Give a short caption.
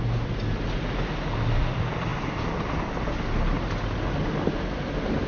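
Wind buffeting the microphone of a hood-mounted camera on a 4x4 driving a gravel forest road, over the low rumble of the engine and tyres.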